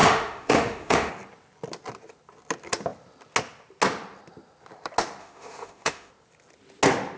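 Plastic-headed hammer tapping a window glazing bead into place along the side of the frame. Three sharp taps at the start, lighter irregular taps through the middle, then a quick run of taps near the end.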